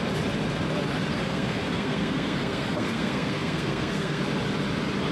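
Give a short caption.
Toronto TTC streetcar running along its rails, heard from inside the car: a steady rumble with a low, even hum.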